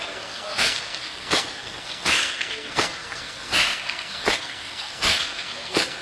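Open-hand palm strikes slapping down on stones laid on a concrete bench, in a steady rhythm of about one stroke every three quarters of a second, louder and softer in turn.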